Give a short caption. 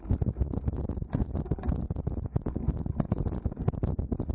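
Wind buffeting the microphone over a steady low rumble packed with irregular knocks and rattles, as from a mountain bike ridden fast over rough trail.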